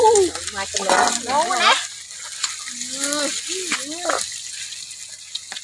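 Food sizzling steadily in a frying pan as it is stirred with a spoon. Several short vocal calls sound over it: one at the start, one about a second in, and more around three and a half seconds in.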